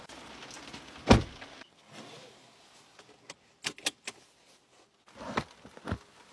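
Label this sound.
car door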